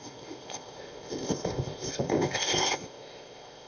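Metal lamp harp clicking and rattling against the lamp's socket and harp saddle as it is fitted back on: a few light clicks, then a louder metallic clatter with a high ring about two and a half seconds in.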